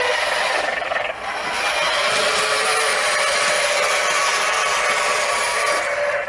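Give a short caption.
RC Unimog truck's motor and gearbox whining and grinding as it drives through the snow, the pitch shifting with its speed.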